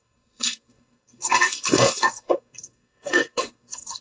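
Craft supplies and containers being handled and set down on a work table: a run of clicks and clattering knocks, the loudest about halfway through.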